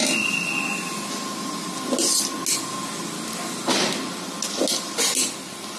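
A ladle clinking and tapping against a metal idli plate as batter is spooned into the moulds: several sharp clinks spread over about six seconds, the first ringing briefly.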